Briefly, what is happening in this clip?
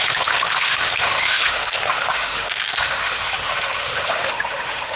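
Stream water trickling steadily, with sharp clicks and taps from pearls and mussel shells being handled.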